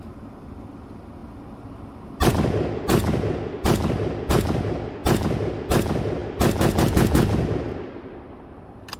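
Hungarian AMD-65 semi-automatic rifle in 7.62×39mm firing about a dozen rounds: six single shots a little under a second apart, then a rapid string of about five, each shot trailing a short echo. A single light click near the end.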